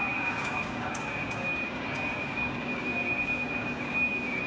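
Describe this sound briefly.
Fire engines running steadily with a loud drone, with a continuous high-pitched tone over it and faint voices.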